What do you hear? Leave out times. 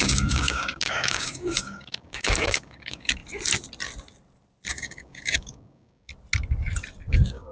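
A rock climber at work: scrapes and clinks of shoes and metal gear against rock, with sharp gasping breaths.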